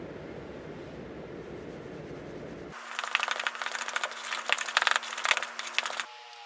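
A paper towel rubbed softly over buttercream icing, then, about three seconds in, a spoon scraping and clacking rapidly against a plastic bowl as buttercream is stirred, for about three seconds.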